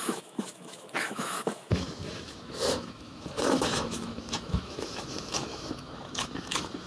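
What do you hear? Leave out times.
Close-up chewing and biting of a fish and bamboo-shoot boil.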